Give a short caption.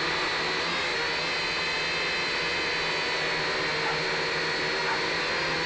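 Small remote-controlled drone's electric motors and propellers, heard up close from its own onboard camera: a loud, steady whine with several high tones that waver slightly as it flies.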